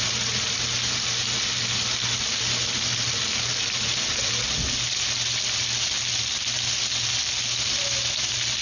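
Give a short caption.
Flour-coated shrimp frying in hot oil: a steady, even sizzle, with a few small ticks scattered through it.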